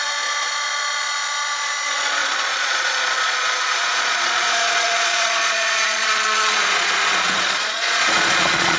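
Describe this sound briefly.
Worx variable-speed oscillating multi-tool with a carbide-tipped blade cutting through a copper pipe.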